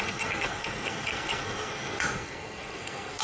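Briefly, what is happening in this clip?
Gas torch flame hissing steadily on a small rusty metal shaft.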